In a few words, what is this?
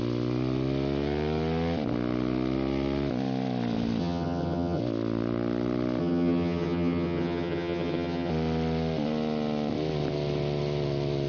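motorcycle engine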